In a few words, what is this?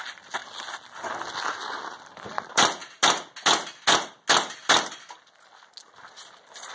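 gunshots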